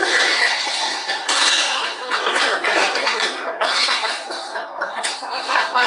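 Freight cars rolling past close by: steel wheels on the rails with a steady run of metallic clanking and rattling from the cars' running gear.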